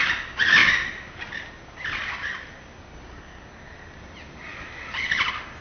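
Maroon-bellied conures calling in short harsh bursts: one at the start, a louder one about half a second in, another around one and a half seconds in, and a last one near the end.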